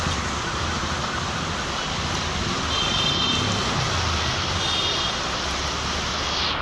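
Heavy rain and a car moving through floodwater make a steady wash of noise over a low, steady engine hum; the hiss thins out near the end.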